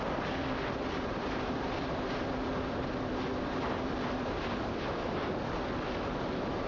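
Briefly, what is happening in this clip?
Yamaha GP1800R SVHO jet ski's supercharged four-stroke engine running steadily under way, with a continuous rush of wind and water.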